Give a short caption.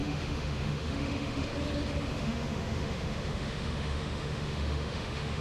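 Steady low mechanical hum that holds unchanged throughout.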